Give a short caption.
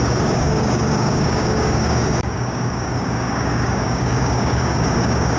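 Steady chirring of crickets or other insects over the low, steady drone of a diesel locomotive's engine as it moves slowly through the yard.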